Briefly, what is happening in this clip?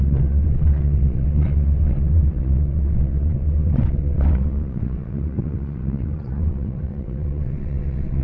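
Car interior noise while driving slowly: a steady low rumble of engine and tyres, heard from inside the cabin.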